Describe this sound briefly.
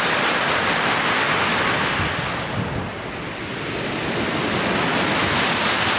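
Sea waves breaking on a shingle beach of rounded pebbles and washing up and back over the stones.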